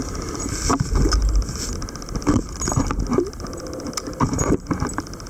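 A scuba diver jumping off a small dive boat into choppy sea: a heavy splash about a second in, amid irregular knocks on the boat and water sloshing against the hull.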